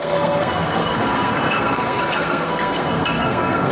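Outdoor show-jumping arena ambience that cuts in abruptly from silence: a steady background noise with faint high ringing tones and a few light knocks.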